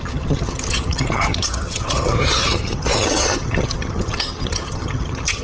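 Close-miked mouth sounds of a person biting and chewing meat off the bone, with many short wet clicks and smacks; a longer noisy burst about two and a half seconds in.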